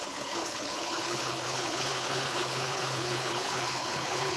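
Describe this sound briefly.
Electric drive motors and 3D-printed plastic gears of a four-wheel-drive cart running.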